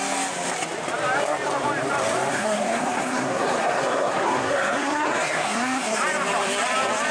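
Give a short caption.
Several autocross race cars' engines revving up and down together, many rising and falling engine notes overlapping without a break as the pack races round the dirt track.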